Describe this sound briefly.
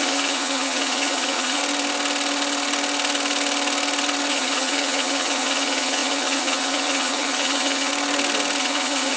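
Film projector running steadily: a constant motor hum and mechanical whir over an even hiss.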